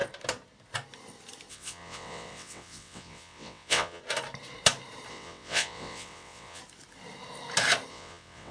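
Small pliers gripping and bending thin sheet-metal tabs on a satellite set-top box's metal casing: scattered metallic clicks and scrapes, with a few sharper clicks around the middle and near the end.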